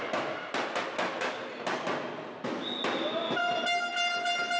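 Spectators beating a hand drum or tambourine in a quick rhythm. Just under three seconds in a steady high tone sets in, and about half a second later a fan's horn joins with one long held note.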